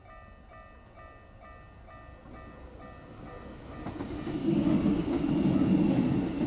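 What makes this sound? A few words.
train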